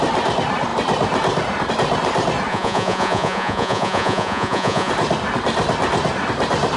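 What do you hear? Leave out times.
Indian Railways express train passing close by: the locomotive's multi-tone horn sounds loudly.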